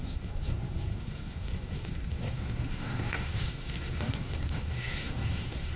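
A soft-tissue scraping tool drawn over the skin of the neck and upper back in repeated faint strokes over a low room hum, with one sharp click about halfway through.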